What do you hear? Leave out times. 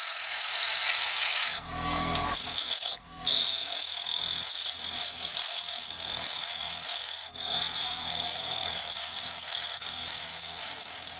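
Bowl gouge cutting a spinning wooden bowl on a wood lathe, a steady shearing hiss as shavings come off.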